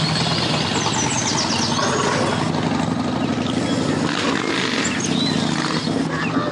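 Cruiser motorcycles riding slowly past, their engines running steadily.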